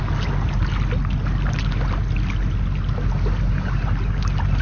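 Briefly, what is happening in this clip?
Steady low drone of a motorboat engine out on the lake.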